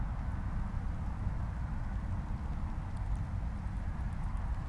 Moorlinse, Berlin Buch - near the pond, ambience
20:19 Moorlinse, Berlin Buch